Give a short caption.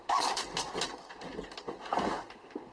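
Airsoft gunfire: a string of sharp cracks.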